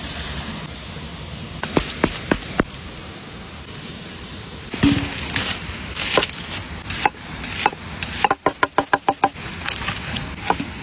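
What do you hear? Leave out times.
Cleaver chopping on a thick wooden cutting board, cutting green herbs and garlic: sharp single chops spaced apart, with short runs of rapid chops.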